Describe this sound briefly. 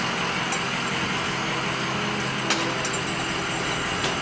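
A vehicle engine running steadily, with scattered short clicks and rattles over it.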